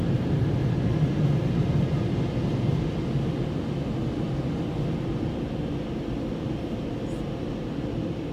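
Dryer blowers of a Mark VII ChoiceWash XT car wash running with a steady low rumble, growing gradually quieter from about two and a half seconds in.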